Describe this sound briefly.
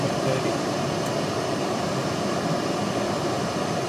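Steady road and engine noise heard inside a car's cabin while driving on a highway.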